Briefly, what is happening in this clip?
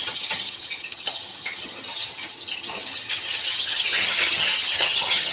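Catla fish steaks sizzling as they fry in hot oil in an iron kadai.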